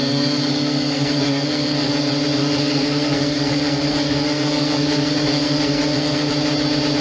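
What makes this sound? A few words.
drone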